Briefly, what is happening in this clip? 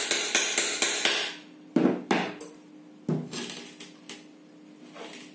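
Screwdriver tightening the cover screws on a ceiling fan's metal motor housing: sharp metallic clicks and knocks.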